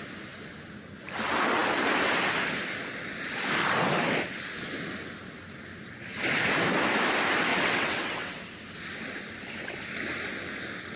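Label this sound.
sea waves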